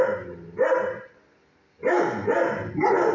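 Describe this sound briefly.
Shelter kennel dogs barking in rapid runs of several barks each, with short pauses between runs.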